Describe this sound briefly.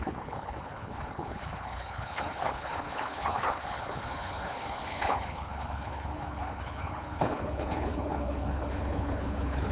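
Heavy diesel earthmoving machinery, an excavator and dump truck, running steadily.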